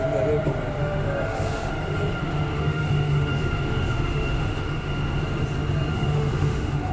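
Dubai Metro train running as it pulls out of a station, heard from inside the car: a steady rumble of wheels on rail under the steady whine of its electric drive. Near the start one whine falls slowly in pitch, and near the end another steady whine comes in.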